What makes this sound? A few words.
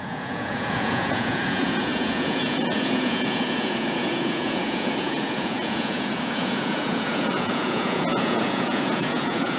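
freight train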